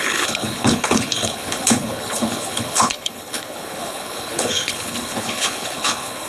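Cabinet door clicking and knocking against its frame in irregular taps as a Sphynx kitten paws and pulls at it, trying to get it open; the sharpest knocks come about half a second in and again about two and a half seconds in.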